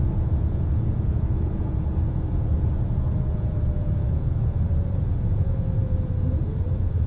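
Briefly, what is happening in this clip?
Scania L94IB bus heard from inside the cabin while driving.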